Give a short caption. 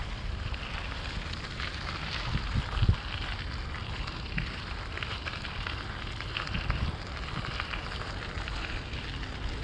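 Riding a bicycle along a trail.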